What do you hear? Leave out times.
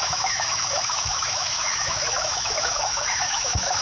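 Steady high-pitched insect chorus over a small stream trickling among rocks.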